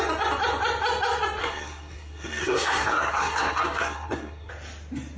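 A man in a fit of hysterical, uncontrollable laughter: rapid pulsing laughs in loud bursts, easing about midway, then flaring again and once more near the end.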